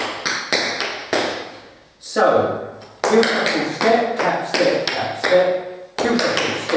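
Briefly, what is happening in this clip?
Metal taps on tap shoes striking a tiled floor in a rhythmic tap-dance sequence: a steady run of sharp clicks from steps and taps, stepping behind and out to the side.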